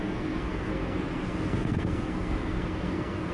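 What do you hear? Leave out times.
Steady low background hum of room noise.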